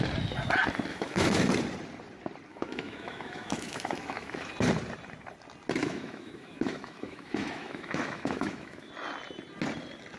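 Fireworks going off around the neighbourhood: a string of sharp bangs and pops at irregular intervals, loudest about one and a half seconds in, with more scattered through the rest.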